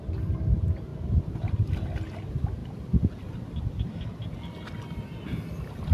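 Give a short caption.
Shallow paddy water sloshing and splashing as a cast net is hauled in through it and a man shifts his footing, with irregular low rumbling surges of wind on the microphone.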